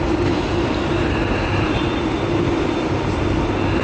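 Steady background hum with a low rumble and an even hiss, unchanging throughout, like a room appliance running.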